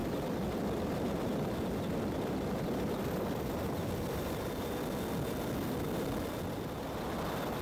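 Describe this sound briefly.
CH-149 Cormorant rescue helicopter's engines and rotor running steadily in a hover, heard from inside the cabin at the open door.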